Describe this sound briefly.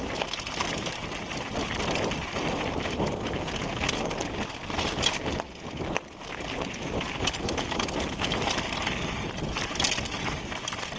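Mountain bike rattling down a rocky singletrack: tyres crunching over stones and loose gravel, with frequent sharp knocks and clatter from the bike as it hits rocks.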